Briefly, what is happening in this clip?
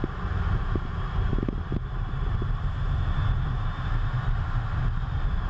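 Cockpit noise inside a Eurofighter Typhoon in low-level flight: a steady, loud, deep rumble of engine and rushing air, with a dense hiss over it and buffeting on the microphone.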